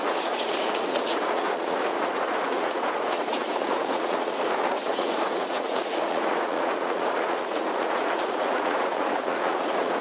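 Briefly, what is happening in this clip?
A train running along the track, heard from a carriage window: a steady rolling rush with occasional clicks of the wheels over the rails.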